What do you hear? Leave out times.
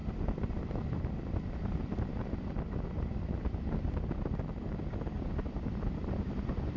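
Twin-turbocharged Rover 3.9-litre V8 in an off-road buggy running steadily under way, heard close up from the open cockpit, with wind on the microphone and the chassis rattling over a gravel track.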